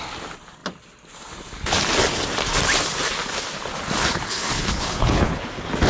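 Fabric rustling and handling noise close to the microphone as a cover is pulled over someone lying down, with a click early on and a heavy thump near the end.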